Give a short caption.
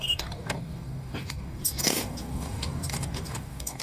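Scattered metallic clinks and taps from hands and a tool working on a motorcycle's rear brake master cylinder and pedal linkage, over a steady low hum.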